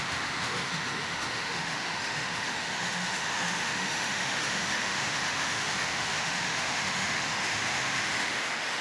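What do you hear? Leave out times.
HO scale Stewart Hobbies model locomotives running on the layout: a steady whir and rush of motors and wheels rolling on the rails.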